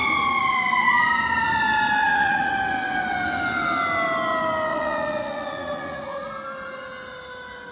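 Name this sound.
fire truck siren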